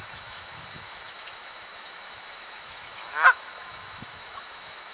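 A goose gives a single loud honk about three and a half seconds in, the call of an angry goose on its pond.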